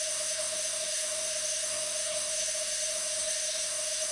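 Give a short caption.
Scattered light clicks and knocks, like kitchen things being handled.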